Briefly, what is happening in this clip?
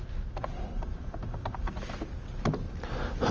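Computer keyboard typing and mouse clicks as a new search is entered, over a steady low room hum.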